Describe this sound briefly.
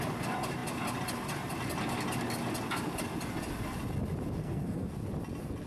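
Steam road vehicle working up a hill, its fast even beat loud and steady.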